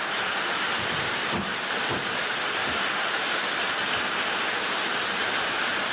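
Rain pouring steadily, an even hiss, with a few soft low knocks about one and a half and two seconds in.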